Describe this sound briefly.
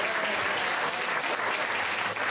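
Audience applauding.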